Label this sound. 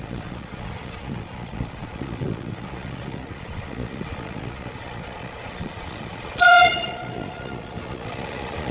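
passenger train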